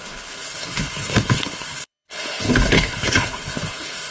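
Broad-bladed kitchen knife chopping through food onto a plastic cutting board: a few separate knocks, a brief dropout about two seconds in, then a quicker run of chops.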